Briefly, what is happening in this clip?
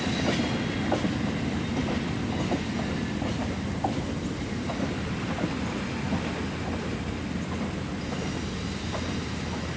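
Stainless-steel Amtrak passenger cars rolling past on the rails: a steady low rumble with the wheels clicking over rail joints, the clicks thinning out and the whole sound fading slowly as the train moves away.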